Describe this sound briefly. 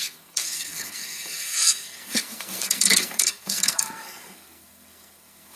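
Handling noise from a light fishing rod and sinker rig being moved about close to the microphone.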